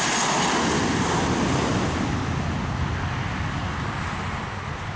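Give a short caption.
Airbus A320-232's two IAE V2500 turbofan engines spooling up for takeoff.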